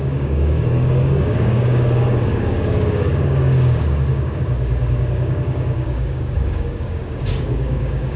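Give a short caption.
A 2007 New Flyer D40LFR city bus heard from inside while under way: the low drone of its Cummins ISL diesel engine, with a whine from the drivetrain that falls and rises in pitch as the speed changes.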